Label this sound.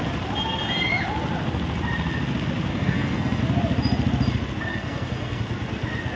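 road traffic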